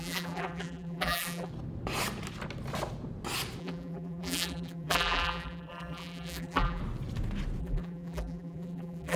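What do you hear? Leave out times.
A series of short rubbing and scraping sounds from hands handling a long Damascus slicer knife and its packaging.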